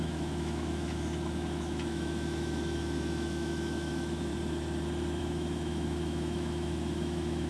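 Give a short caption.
Bobcat E26 mini excavator's diesel engine running steadily while the boom, arm and bucket are worked on the hydraulics.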